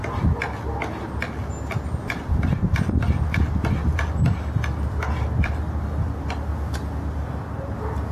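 A spoon stirring coffee in a camp mug, clinking against the side about four times a second; the clinking stops shortly before the end.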